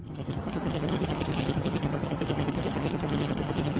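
A loud, dense mechanical rumble, from the drama's soundtrack, starts abruptly a moment in and holds steady.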